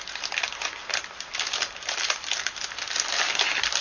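Small clear plastic bag crinkling in the hands as it is opened and the stickers inside are pulled out, a continuous run of crackles.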